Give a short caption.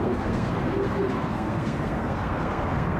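Steady wind noise on the microphone.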